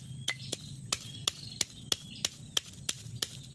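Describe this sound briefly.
A stone pestle knocks against a stone mortar as shallots and lemongrass are crushed.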